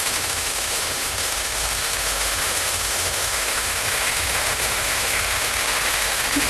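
Tofu slices sizzling steadily in hot oil in a nonstick frying pan, a dense, crackly hiss, with a low hum underneath.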